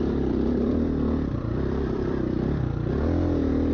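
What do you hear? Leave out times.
A KTM 350 EXC-F's single-cylinder four-stroke engine, ridden hard, its revs climbing under throttle and dropping off again over and over.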